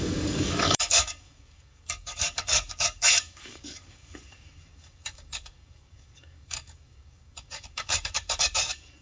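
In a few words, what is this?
file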